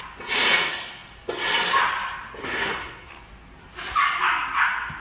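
A dog barking and yelping in a series of short calls, about one a second.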